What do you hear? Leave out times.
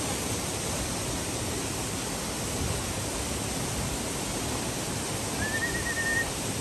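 Steady rush of water pouring over rocks in a mountain stream and waterfall.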